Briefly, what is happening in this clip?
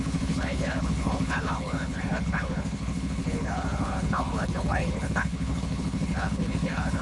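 Kawasaki Z300's parallel-twin engine idling steadily while it warms up toward the temperature at which the radiator fan cuts in.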